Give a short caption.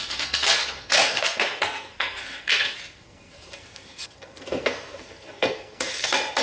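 A paper takeout bag rustling and plastic takeout containers clacking as they are lifted out and set down on a wooden countertop.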